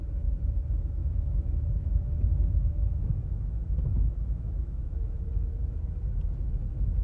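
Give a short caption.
A car driving on a dirt road, heard from inside the cabin: a steady low rumble of tyres and engine.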